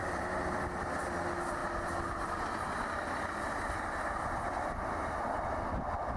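Tri-Rail commuter train passing at speed close by: a diesel locomotive, then bilevel coaches, with a steady loud rush of wheels on rail.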